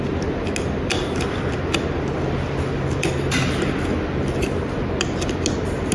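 About half a dozen small, scattered clicks and taps as a circuit-board adapter is handled and set onto a hard drive's PCB, the sharpest about half a second in and again near the middle. A faint steady low hum lies underneath.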